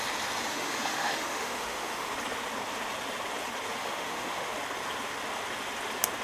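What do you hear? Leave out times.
Small creek cascading over a log: a steady rush of running water that slowly fades.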